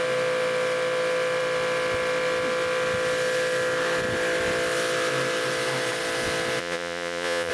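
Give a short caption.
A pressure washer running steadily, its motor and pump holding one constant pitch while the wand sprays water.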